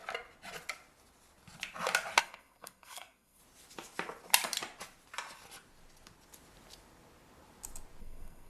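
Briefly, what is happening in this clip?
A knife scraping against a disposable aluminium foil loaf tin, with the foil crinkling, as the tin is worked loose from a baked pastry basket. It comes as clusters of sharp scrapes and clicks.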